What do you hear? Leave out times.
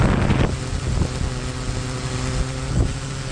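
Multirotor drone in flight, heard from its onboard camera: its brushless motors and 13-inch carbon propellers give a steady hum.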